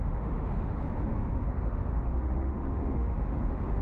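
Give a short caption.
Steady low wind rumble on the microphone, mixed with road and traffic noise, while riding a bicycle along a busy road.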